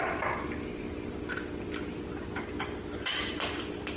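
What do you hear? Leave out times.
Light clinks and clicks of a small spoon, plates and shells as balut eggs are scooped and lobster is shelled at a dinner table.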